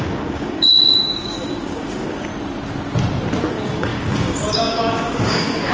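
Basketball game in a gym: a referee's whistle blows once, sharp and high, about a second in, over murmuring voices and a basketball bouncing, with short high sneaker squeaks on the court near the end.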